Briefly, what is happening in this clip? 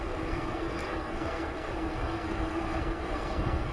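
Steady noise of a bicycle being ridden: wind rumbling over a phone microphone along with tyre noise and a steady low hum.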